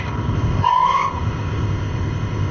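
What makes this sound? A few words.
monkey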